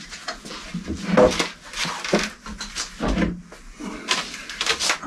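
A wooden workbench frame being lifted and turned over by hand: a run of knocks, scrapes and rustles of wood, with one sharper knock about a second in.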